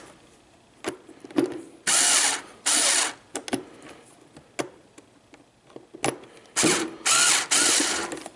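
Electric screwdriver run in four short bursts, two around two seconds in and two around seven seconds in, backing out the terminal-block screws that hold the vacuum's main power wires. Light clicks of metal wire connectors being handled and pulled off fall between the bursts.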